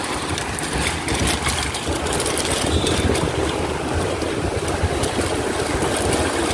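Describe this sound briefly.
Wind rushing over a bicycle-mounted phone's microphone, with road rumble and a few short knocks from bumps while riding.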